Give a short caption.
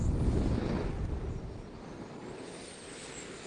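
Jet buggy's jet engine passing close by. A low rumble fades out.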